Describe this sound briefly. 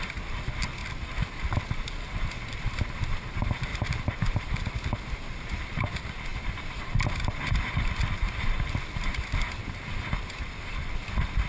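Mountain bike riding over a grassy and rocky dirt trail: a continuous low rumble of the tyres and frame with frequent knocks and rattles as it goes over bumps.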